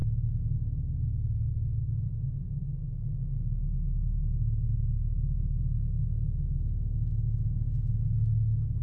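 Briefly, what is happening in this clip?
A loud, deep, steady rumbling drone from the soundtrack.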